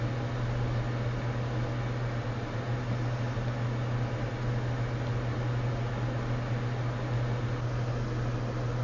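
A steady low hum with an even hiss over it, like a small fan or motor running, unchanging throughout.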